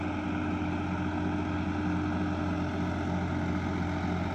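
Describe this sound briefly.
Sonalika DI-50 RX tractor's diesel engine running steadily under load while tilling a flooded, muddy paddy field, growing gradually louder as it comes closer.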